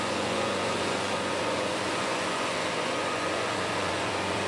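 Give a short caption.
Band sawmill running in the cut through a poplar log.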